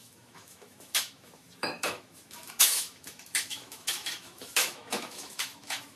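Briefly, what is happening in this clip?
DeWalt cordless impact wrench undoing bolts in repeated bursts.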